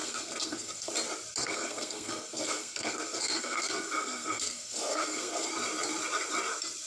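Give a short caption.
Metal spoon stirring and scraping a thick onion and ginger-garlic paste frying in oil in a pressure cooker, with many quick scrapes and clinks against the pot's sides and base, over a faint sizzle. The stirring stops briefly a few times.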